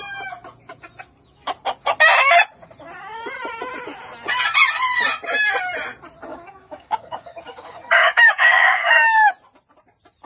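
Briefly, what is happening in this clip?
Chickens.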